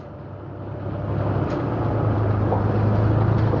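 A low, steady rumble that swells over the first three seconds and then holds.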